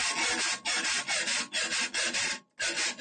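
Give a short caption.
A 1 hp chaff cutter chopping green fodder, a rapid run of harsh, rasping cutting strikes.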